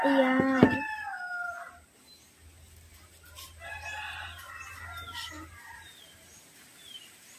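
Rooster crowing: one loud crow of about two seconds at the start, falling in pitch at its end, then a fainter crow from about three seconds in.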